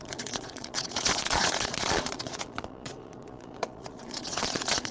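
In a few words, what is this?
foil wrapper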